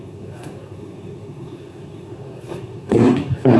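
A square plastic plant pot full of compost knocked down twice on a tabletop near the end, two sharp thumps about half a second apart. The pot is tapped to settle and firm the compost around a potted-up tomato seedling.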